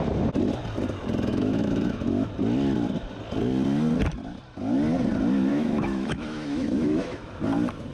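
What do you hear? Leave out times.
2018 Husqvarna TX 300 single-cylinder two-stroke dirt bike engine under hard riding, its pitch rising and falling again and again as the throttle is worked.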